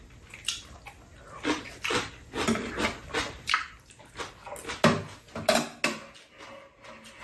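Eating sounds: chewing and slurping mouthfuls of spicy webfoot octopus, with chopsticks and spoons now and then clicking against bowls and a metal tray.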